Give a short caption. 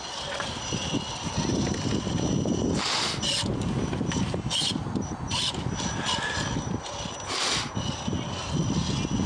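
A 2.2-class electric RC rock crawler driving over rocks, its motor and drivetrain whirring in stop-start bursts. Sharp knocks and scrapes come from its tyres and chassis on stone, several times and louder now and then.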